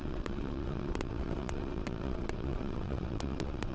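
Sport motorcycle engine running at a steady highway speed, with heavy wind rushing over the microphone and scattered sharp clicks.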